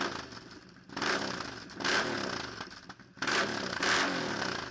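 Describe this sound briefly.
Can-Am Renegade 800R X's Rotax V-twin idling steadily through an HMF Gorilla Power aftermarket exhaust.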